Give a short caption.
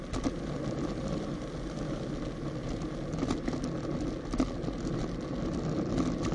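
Steady rush of wind and road rumble on a bicycle-mounted action camera riding in a racing bunch at about 35–40 km/h, with scattered knocks and rattles.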